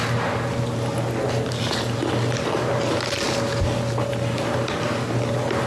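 People biting into and chewing crisp lemon-cream sandwich biscuits, with faint, scattered crunches every second or so.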